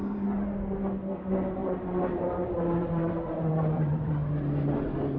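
A low-flying Royal Air Force training jet passing by: a steady engine drone that drops in pitch about two and a half seconds in and again near the end as it goes past.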